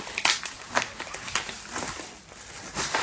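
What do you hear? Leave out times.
Yellow padded paper mailer crinkling and rustling as it is handled and opened, in a run of irregular crackles.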